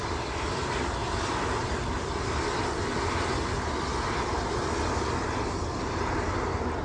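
Steam roaring steadily out of a geyser vent in a geothermal field: a continuous hiss with a deep rumble underneath.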